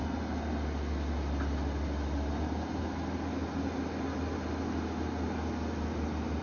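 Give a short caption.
Caterpillar E200B hydraulic excavator's diesel engine running with a steady low drone that swells slightly as the boom and arm work. A few sharp metal clanks.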